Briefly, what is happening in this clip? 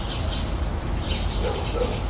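Birds calling over a steady low rumble.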